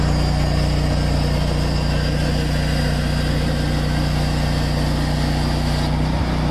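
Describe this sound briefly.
Gasoline engine of an HFE30 Homesteader portable band sawmill running steadily while the band blade cuts through red oak.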